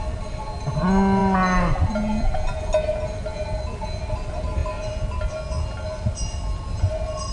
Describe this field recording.
Recording made on the shores of Lake Lautier (2350m) with a Roland R05 recorder